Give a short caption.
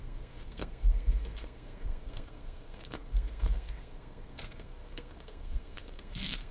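Trading cards flipped through and handled by hand: card stock sliding and flicking, clear plastic sleeves rustling, with scattered light clicks and a few soft bumps.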